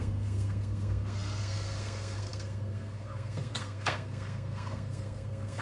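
Steady electrical hum of a shop's glass-door drinks cooler, with a rustle of packaging as drink pouches are handled, then two sharp knocks about three and a half seconds in, the second the louder, as the cooler door and shelf are knocked against.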